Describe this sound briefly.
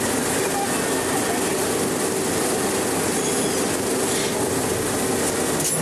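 Film projectors running: a steady mechanical clatter and hum.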